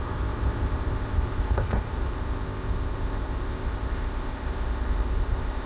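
Steady low electrical hum with faint steady tones over it, and two quick clicks close together about two seconds in, computer mouse clicks as a misspelt word is corrected.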